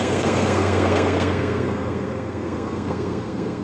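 High Speed Train (Class 43 diesel power car with Mk3 coaches) going away along the platform, the rear power car's engine running as it passes, and its wheels clicking over rail joints. The sound swells to its loudest about a second in, then eases off as the train recedes.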